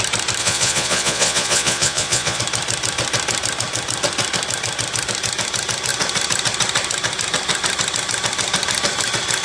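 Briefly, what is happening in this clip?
Homemade magnet-driven 'ornithopter engine' model running fast, its swinging arm and flywheel linkage making a rapid, even clatter of metal parts over a steady hum.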